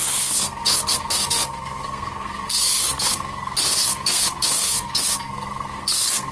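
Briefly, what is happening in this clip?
Airbrush hissing on and off as the trigger is worked: longer passes.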